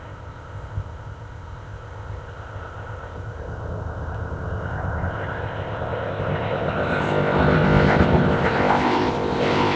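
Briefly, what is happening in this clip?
Tobu 8000-series electric train approaching and passing close by.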